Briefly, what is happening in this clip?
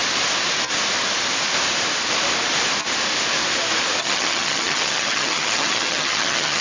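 Waterfall.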